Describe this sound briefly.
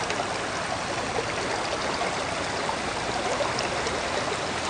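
A shallow river rushing over rocks: a steady sound of flowing water.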